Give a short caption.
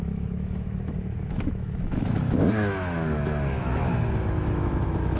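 Kawasaki KX dirt bike engine running and being revved, its pitch rising and falling again and again with the throttle.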